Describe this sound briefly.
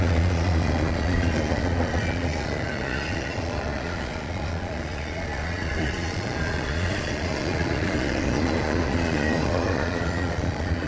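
Freight train of double-stack intermodal well cars rolling past.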